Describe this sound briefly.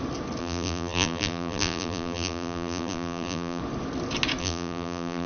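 Scattered small clicks and taps of broken iPad digitizer glass being picked from the tablet's frame and set down on a silicone mat.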